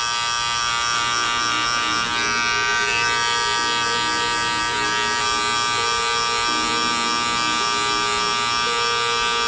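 Cordless hair clipper fitted with a one guard, lever open, buzzing steadily as it cuts short beard and sideburn hair, its hum shifting slightly in tone now and then.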